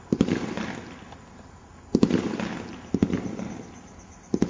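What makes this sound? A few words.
firework battery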